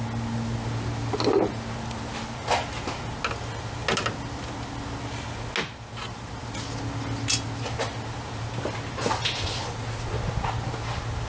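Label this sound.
fan shroud clips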